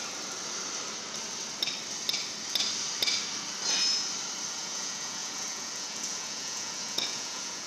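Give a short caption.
Three-torch oxy-fuel bevel cutting head on a CNC gantry flame cutter hissing steadily as it heats and begins cutting thick steel plate.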